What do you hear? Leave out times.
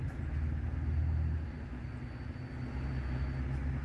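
Mercedes-Benz OM936LA six-cylinder diesel of an O500U city bus with a Voith DIWA.6 automatic gearbox, heard from inside the passenger cabin while the bus drives: a steady low engine drone that swells and eases several times.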